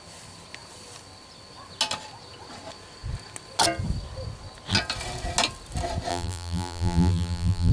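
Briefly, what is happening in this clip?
Steel skewers clanking against a steel barbecue grill.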